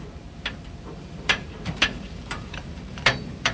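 Irregular sharp metallic taps and clicks, two or three a second, some louder than others, over a low steady rumble, during pre-departure preparation of a C62 steam locomotive in its engine shed.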